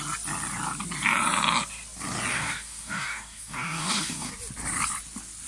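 Cane Corso puppies growling in a string of rough bursts as they tug a soccer ball between their jaws, the loudest growl about a second in.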